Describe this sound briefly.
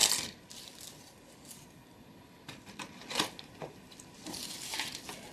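Cleaned brass clock-movement parts clinking against each other and against plastic tubs as they are set down and sorted, a scattering of separate clinks.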